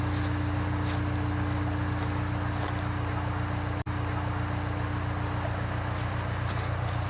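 Case 580K backhoe's diesel engine idling steadily: a low, evenly pulsing drone with a steady hum above it.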